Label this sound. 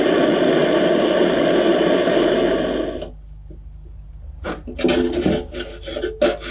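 gas torch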